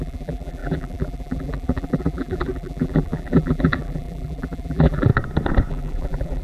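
Handling rumble and rubbing from a handheld action camera carried while walking, with scattered irregular knocks and clicks, a louder cluster of them about two-thirds of the way through.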